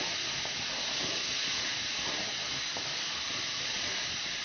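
Chopped onions sizzling steadily in bacon fat in a stainless steel saucepan while a wooden spoon stirs them, as they cook down toward browning.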